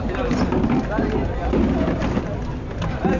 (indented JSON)
{
  "title": "Norrmalm, Stockholm, Suecia - Flower market",
  "date": "2016-08-13 19:44:00",
  "description": "Flors barates!\nCheap flowers!\nFlores baratas!",
  "latitude": "59.33",
  "longitude": "18.06",
  "altitude": "26",
  "timezone": "Europe/Stockholm"
}